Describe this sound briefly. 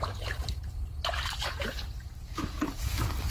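Bare feet wading through shallow muddy water, with small irregular sloshes and splashes.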